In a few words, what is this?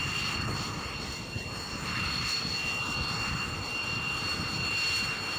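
jet engine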